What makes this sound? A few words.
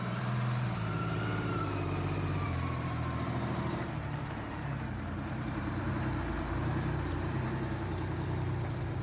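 truck engine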